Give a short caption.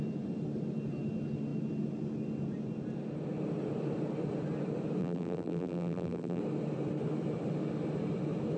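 Cabin noise of a Boeing 737-500 in flight: the steady drone of its CFM56 turbofan engines and the rush of air.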